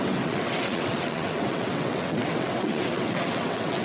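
Steady hiss of room noise, with a few faint brief sounds a little past halfway.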